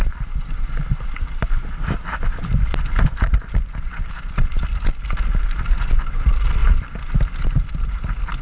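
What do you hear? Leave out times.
Mountain bike riding down a rocky gravel trail, heard through a rider-mounted action camera: wind buffeting the microphone in a heavy rumble, with constant knocks and rattles of tyres and bike over stones.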